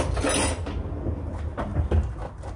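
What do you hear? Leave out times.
Kitchen handling noises while a tacos is being assembled.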